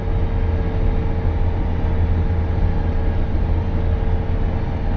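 John Deere 9R 490 articulated tractor running steadily, heard inside its cab as a deep, even drone with a steady whine over it.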